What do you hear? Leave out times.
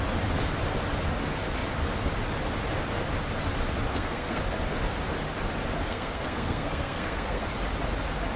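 Heavy rain falling steadily in a storm, a dense even hiss of rain on hard surfaces.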